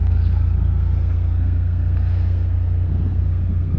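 Toyota 86's 2.0-litre flat-four boxer engine idling through a newly fitted Fujitsubo aftermarket exhaust, a steady low exhaust note.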